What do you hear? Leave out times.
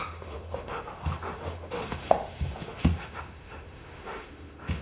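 Golden retriever panting while chewing and mouthing a plush teddy bear toy, with scattered short knocks and clicks as it works at the toy.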